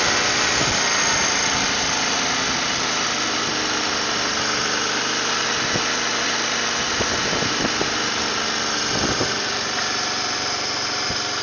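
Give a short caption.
Motorcycle engine running steadily at low road speed, mixed with a constant rush of wind and road noise.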